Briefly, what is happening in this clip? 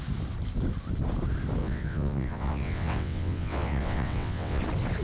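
Wind rushing over the microphone of a body-worn camera on a skier going downhill, mixed with skis sliding over snow.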